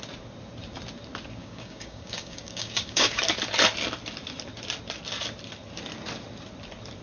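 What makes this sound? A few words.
foil wrapper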